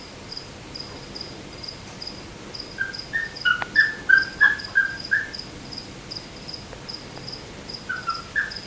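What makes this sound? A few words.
cricket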